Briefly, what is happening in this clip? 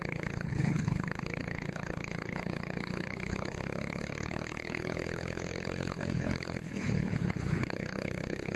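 Racing kart engine heard from on board at race pace, its pitch rising and falling over and over as the kart accelerates and slows through the corners. A few sharp knocks and rattles cut in here and there.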